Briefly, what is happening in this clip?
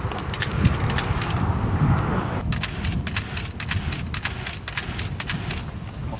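Groups of rapid camera shutter clicks in quick succession, three bursts, the last one longest, over a steady low rumble.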